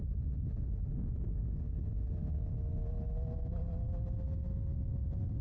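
Suzuki GSX-R sportbike riding at speed, heard as a heavy low rumble of wind on the microphone with the engine's note underneath. The engine note rises slightly around the middle, as the bike picks up speed, then holds steady.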